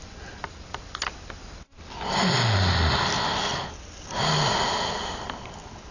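A person sighing twice: a long sigh with the voice falling in pitch, then a shorter, breathier sigh. A few faint clicks come before them.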